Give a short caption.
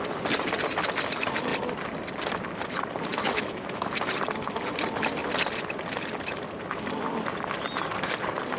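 E-bike tyres crunching and rattling over a rough, rocky trail, with many small knocks and clatters as the bike jolts over the bumps.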